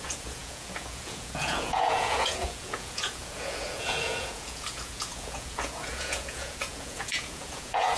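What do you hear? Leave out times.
Metal spoon scraping and clinking against the cooker's nonstick pan as fried rice is scooped up. Scattered small clicks run throughout.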